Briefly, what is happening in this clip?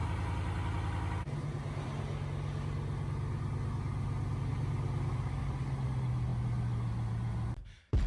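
Bugatti Veyron's 8.0-litre W16 engine starting: a brief rising starter whine.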